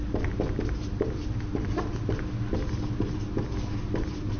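Whiteboard marker scratching across a whiteboard in many quick short strokes as a word is handwritten, over a steady low hum.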